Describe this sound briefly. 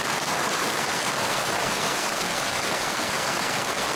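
Steady rain falling on a wet tiled porch floor, the drops splashing on the tiles.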